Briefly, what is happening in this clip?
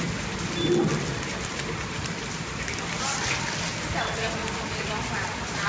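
Flow wrap packing machine running with a steady noisy hiss as it wraps vegetable bundles in plastic film.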